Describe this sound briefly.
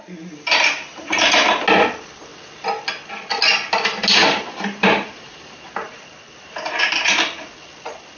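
Aluminium tube sleeves clinking and scraping against the notched steel bars of a homemade stove simmering support as they are set in place by hand: irregular clusters of light metal taps and clicks.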